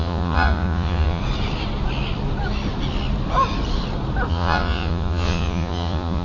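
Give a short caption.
Canada geese honking: a few short calls spread through, over a steady low rumble.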